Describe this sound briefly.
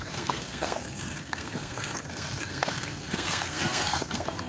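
Hands crumbling dry, gritty sand blocks into a plastic tub of water and stirring the muddy water: irregular sloshing and splashing, with crumbs and grains dropping into the water.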